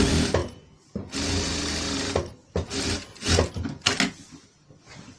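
Industrial sewing machine stitching through fabric: a short run, a steadier run of about a second, then three brief bursts, stopping about four seconds in.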